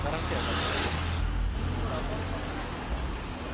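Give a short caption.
Night city street ambience: road traffic running past with a steady low rumble, and people's voices in the background.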